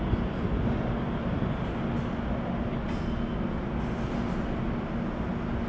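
R160 subway train pulling away down the tunnel: a steady rumble with a low hum.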